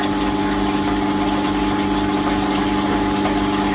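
Small aquarium return pump running with a steady, unchanging hum and circulating water.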